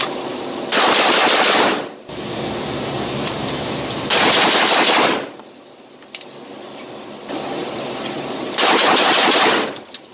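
9mm pistol fired in quick strings in an indoor range: three loud spells of rapid shots, each about a second long with echo, a few seconds apart, with a steady noise between them.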